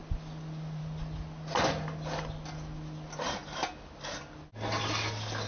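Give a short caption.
Scattered metal clinks and knocks, with some rubbing, from handling jack stands and trailer hardware under a steel boat hull.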